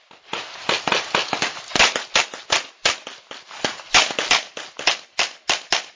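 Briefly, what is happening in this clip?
Handgun shots fired in fast strings and quick pairs during a USPSA stage run.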